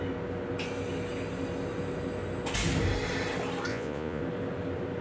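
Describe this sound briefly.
Metro-North M7 railcar's stainless steel toilet flushing.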